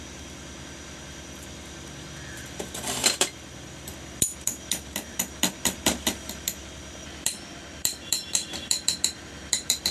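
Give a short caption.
Small steel parts being fitted into a SAME 503 tractor's hydraulic distributor valve block.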